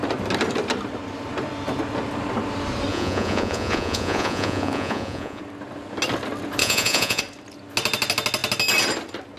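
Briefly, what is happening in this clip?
Atlas Copco MB 1000 hydraulic breaker on an excavator hammering rock: long runs of rapid, evenly spaced blows that stop briefly and start again several times, with the carrier's engine running steadily underneath.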